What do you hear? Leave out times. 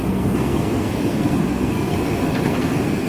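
JCB backhoe loader's diesel engine running steadily under load as the backhoe arm digs into the hillside, with a few faint knocks now and then.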